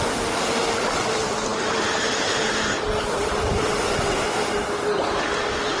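Radio-controlled catamaran boat running across open water, heard from on board: a steady motor whine holding one pitch over a continuous rush and hiss of water along the hulls.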